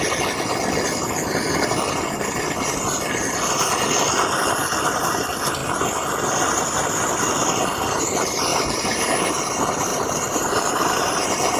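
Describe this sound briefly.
Gas torch burner running steadily, its flame hissing into a frying pan of aluminium scrap as the metal melts.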